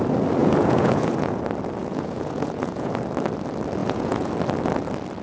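Lasko 4900 high-velocity blower fan running, its airstream blowing straight onto the microphone as a loud, steady rush of wind noise. The rush drops away sharply for a moment near the end, then comes back.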